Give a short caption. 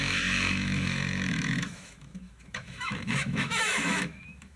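Wooden pirogue hull sliding over a car's roof-rack bars as it is pushed forward.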